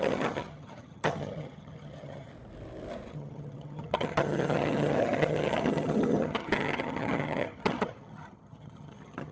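Skateboard wheels rolling over rough concrete, louder through the middle, with sharp wooden clacks of the board striking the ground, two close together near the end.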